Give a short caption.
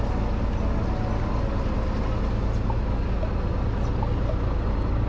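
Fishing boat's engine running steadily: an even low hum with noise above it and a few faint clicks.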